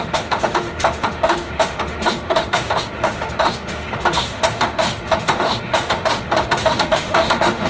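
Caterpillar 594H pipelayer's diesel engine running just after start-up, with a rapid, slightly uneven beat of exhaust pulses.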